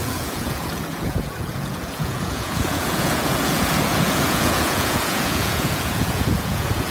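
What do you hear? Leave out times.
Small waves washing in over a sandy beach in shallow water.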